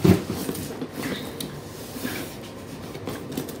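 Objects handled on a tabletop while someone looks for a pen: a short knock about a quarter second in, a few faint clicks a second later, then quiet room tone.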